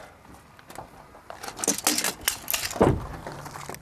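Tesla Cybertruck door being shut with a heavy thud about three seconds in, preceded by scuffs and clicks of movement on gravel. A faint steady low hum follows as the air suspension raises the truck to its High ride height.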